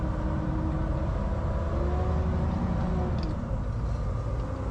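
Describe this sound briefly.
Volvo VNL semi-truck's diesel engine running as the truck rolls slowly, heard inside the cab: a steady low rumble with a hum that shifts a little in pitch.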